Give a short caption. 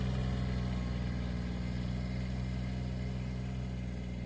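John Deere utility vehicle's engine running steadily as it drives.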